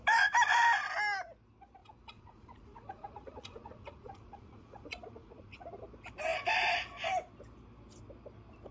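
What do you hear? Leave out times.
Gamecock roosters crowing in turn, about eight crows.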